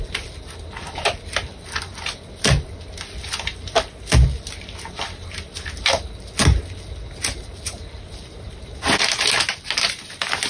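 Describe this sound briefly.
Soap-soaked sponges squeezed in a tray of foamy cleanser paste, giving scattered wet squelches and pops.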